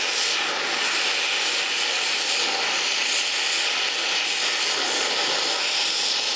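Gas welding torch flame hissing steadily while bronze rod is brazed into a red-hot broken cast iron casting.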